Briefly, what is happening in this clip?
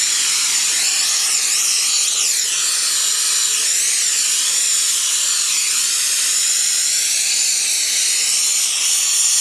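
Gas torch being lit and run to heat a cast-iron gear for silver brazing.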